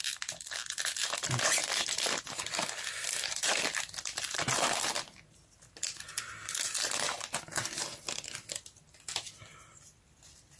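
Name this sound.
foil wrapper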